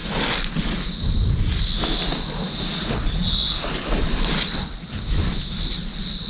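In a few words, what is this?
insects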